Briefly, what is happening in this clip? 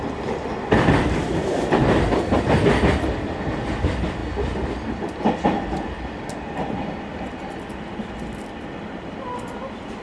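Electric train's wheels clattering over switch points as it runs into a station.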